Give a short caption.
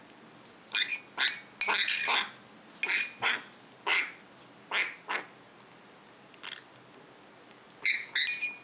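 African grey parrot chick making short, repeated begging calls while being spoon-fed formula. The calls come in clusters with short pauses between them.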